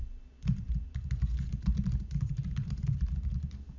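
Typing on a computer keyboard: a quick, steady run of key clicks as a file name is typed in.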